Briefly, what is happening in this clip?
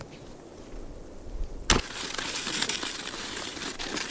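Irregular crackles and crunches.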